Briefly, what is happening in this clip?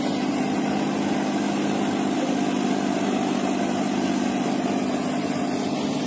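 Eicher 650 tractor's diesel engine running steadily under load as it pulls a double disc harrow through the soil.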